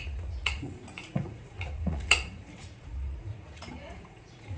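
Spoons clinking and scraping against plates and a dish while people eat, a handful of sharp clinks, the loudest right at the start and about two seconds in.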